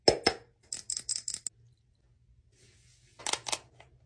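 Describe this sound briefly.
Handling noise: a series of sharp clicks and knocks.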